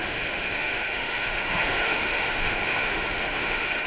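Steady rush of Potomac River whitewater churning and splashing around a kayak sitting on a river wave.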